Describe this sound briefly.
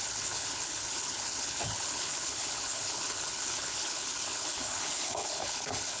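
Longanisa sausages sizzling in hot oil in a nonstick frying pan, with a few light knocks of a utensil against the pan.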